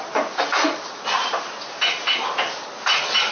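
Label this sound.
weight plates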